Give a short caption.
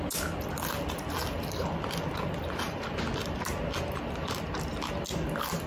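A person biting and chewing crispy, crunchy roast pork skin close to the microphone.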